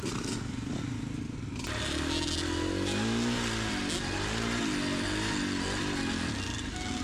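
Dirt bike engine revving up and down as it is ridden over a trail, its pitch rising and falling again and again, with clatter from the bike over rough ground.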